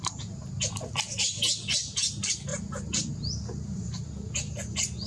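Rapid high-pitched animal chirps and squeaks, several a second, with a few short rising chirps, over a steady low rumble.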